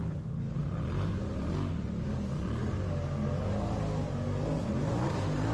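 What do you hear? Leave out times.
Racing UTV engine revving up and down over and over.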